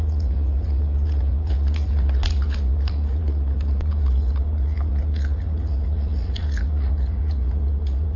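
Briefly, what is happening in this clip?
A child chewing popcorn, with scattered crisp crunches, over a steady low hum.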